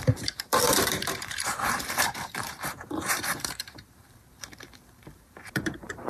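Plastic blister packaging crinkling and clicking as a correction tape dispenser is pulled out of it, with one sharp snap of plastic about a second in. The handling stops about four seconds in, and a few light clicks of the dispenser follow near the end.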